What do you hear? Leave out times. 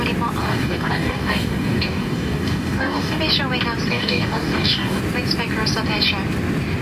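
Cabin crew PA announcement spoken over the steady low hum of an Airbus A350-900 cabin at the gate.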